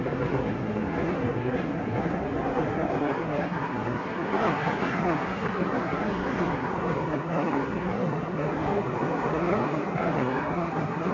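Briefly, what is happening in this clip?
Wind rushing over the microphone of a handlebar-mounted camera on a fast bicycle descent: a steady, dense rush of noise that drops out for a moment late on.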